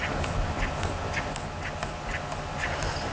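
Felt-tip marker squeaking and scratching on construction paper in a series of short strokes as a pattern of dots and squiggly lines is drawn.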